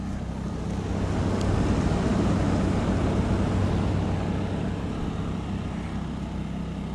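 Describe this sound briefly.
Camper air conditioner running: its fan blowing with a rushing noise over a steady low hum.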